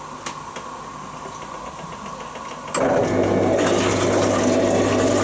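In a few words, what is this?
dishwasher drain pump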